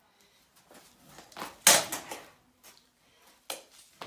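Junior stunt scooter clattering hard onto concrete once about halfway through, with a short scrape of deck and wheels after it, then a smaller sharp clack near the end as the deck is whipped round.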